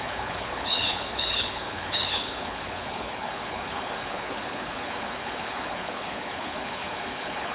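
Steady rush of creek water flowing through a tailwater below a dam, with a bird calling three times in quick succession between about a half and two and a half seconds in.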